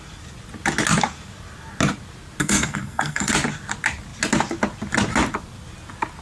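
A Maine Coon's paw fishing down a narrow gap at the edge of a desk, knocking and rattling small hard objects: an irregular run of sharp clicks and clatters, starting under a second in and dying away near the end.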